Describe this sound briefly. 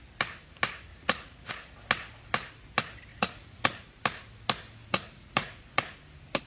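A wooden stick pounding wooden stakes into the ground.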